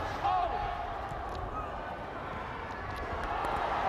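Rugby match sound from the pitch: a steady stadium crowd murmur, with a few short shouts from players about half a second in and faint thuds of contact at the ruck.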